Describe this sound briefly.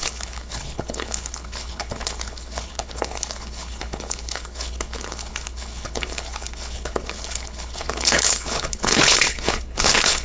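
Finger pressing into foam-bead slime, a run of small crunchy clicks and pops.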